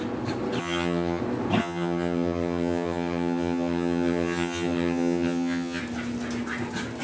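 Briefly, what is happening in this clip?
Two street dogs play-fighting: a long stretch of steady, droning growling.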